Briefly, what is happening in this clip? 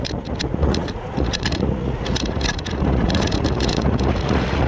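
Steady wind rushing over the microphone of a GoPro Hero 3 mounted low on a Kaabo Wolf King GT electric scooter, mixed with tyre and road noise as the scooter rides along.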